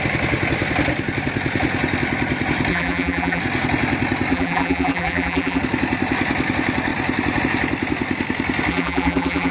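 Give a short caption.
Stationary engine running steadily, driving a trailer-mounted circular sawmill whose blade rips a coconut-palm trunk lengthwise into a beam.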